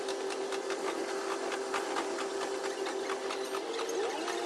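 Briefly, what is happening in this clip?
KiHa 122 series diesel railcar running, heard from the cab.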